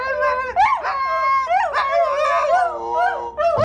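A husky and a golden retriever howling together, in overlapping yowling calls that bend up and down in pitch. Near the end they cut off suddenly and give way to a lower, rising sound.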